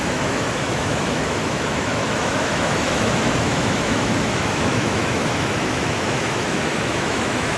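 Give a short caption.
Small waves breaking on a sandy beach, a steady rush of surf.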